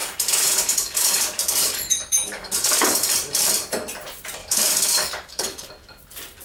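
An engine hoist being worked by hand, with rapid repeated mechanical strokes, a few a second, that die away near the end.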